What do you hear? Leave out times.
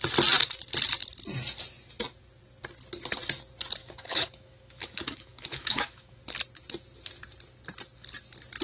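Trading cards being handled close to the microphone.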